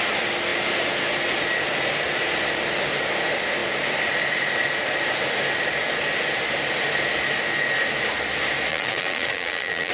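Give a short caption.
Jet airliner engines running steadily, with a broad rush and a thin high whine.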